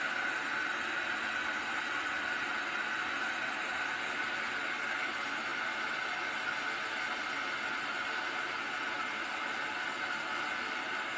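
Handheld gas torch burning with a steady hiss, its flame held on a copper air-conditioner refrigerant tube while it is brazed.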